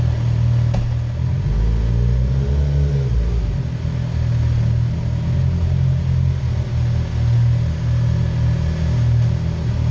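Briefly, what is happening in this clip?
Suzuki GSX-R750's inline-four engine running steadily at low engine speed as the bike rolls slowly along.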